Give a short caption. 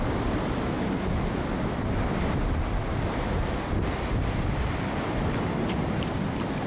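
Wind buffeting the microphone over surf breaking on a sandy beach, a steady rushing noise with gusty low rumbles.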